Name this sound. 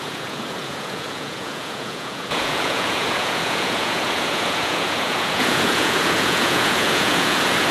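waterfall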